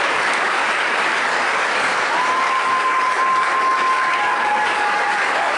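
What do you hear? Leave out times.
Audience applauding: dense, steady clapping that holds at an even level throughout.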